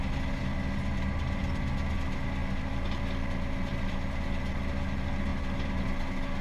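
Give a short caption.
Case IH 4240 Pro tractor's diesel engine running steadily while it pulls an Orkel round baler, heard from inside the cab.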